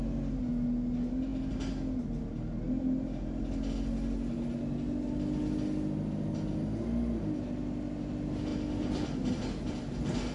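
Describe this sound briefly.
Single-deck bus running, heard from inside the passenger saloon: a steady engine and drivetrain rumble with a hum whose pitch dips and rises a few times.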